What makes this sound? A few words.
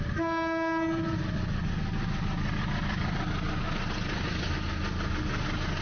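train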